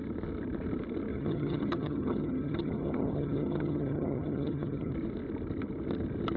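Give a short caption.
Mountain bike rolling over a forest dirt trail: a steady rumble of tyres and wind, with frequent sharp clicks and rattles from the bike over bumps.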